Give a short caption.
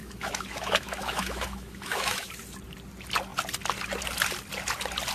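Shallow muddy ditch water splashing and sloshing as a sandalled foot is rinsed in it and a hand scoops water over it, in quick irregular splashes.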